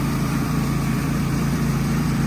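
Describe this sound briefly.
Wood-Mizer LT15 Wide portable bandsaw mill running steadily, its band blade sawing through a cypress log.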